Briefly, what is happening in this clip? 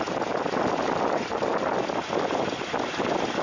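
Jeep TJ 4.0-litre inline-six idling steadily, heard close up in the engine bay, with a rapid even ticking.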